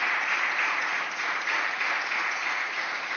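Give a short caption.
Applause from deputies clapping in their seats.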